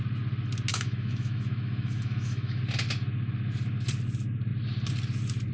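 A steady low hum, with a few light clicks and taps from handling the plastic model, the sharpest about a second in.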